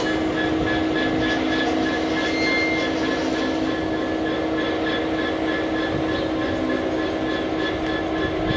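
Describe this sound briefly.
GBRf Class 66 diesel locomotive standing at idle, its EMD two-stroke V12 engine running with a steady drone and a constant hum, with a light regular pulsing in the higher tones.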